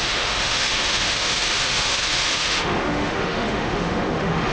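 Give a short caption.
Oxy-fuel cutting torch hissing loudly as it cuts steel plate.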